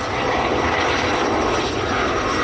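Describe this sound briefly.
Gulfstream G450 business jet on landing approach, its twin Rolls-Royce Tay turbofans giving a steady jet rumble with a high whine.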